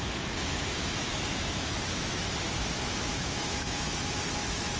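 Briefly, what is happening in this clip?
A waterfall on a river, white water pouring down through a narrow, potholed rock gorge, makes a steady, dense rushing.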